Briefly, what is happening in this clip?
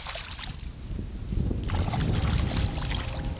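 A hooked bass splashing at the water's surface as it is reeled up beside a kayak.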